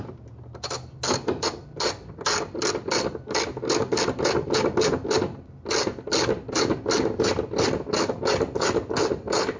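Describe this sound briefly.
Hand socket ratchet turning a grille mounting screw.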